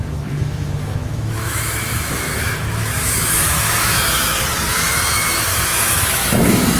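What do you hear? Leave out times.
Electric motors of MST FXX-D 1/10 RC drift cars whining up and down in pitch as the throttle is blipped through drifts, over a steady hiss.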